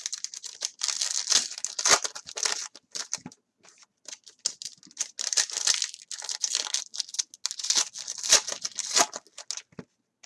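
A trading-card pack torn open and its wrapper crinkled by hand, in two long spells of crackling with a short pause about three and a half seconds in.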